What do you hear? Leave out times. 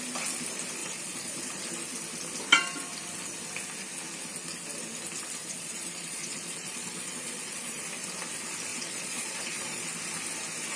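Tilapia fish fingers shallow-frying in hot oil on a flat griddle pan, a steady sizzle.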